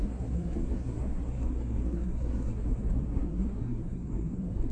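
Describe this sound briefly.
Car cabin noise while driving: engine and tyre road noise heard from inside the car, a steady low rumble.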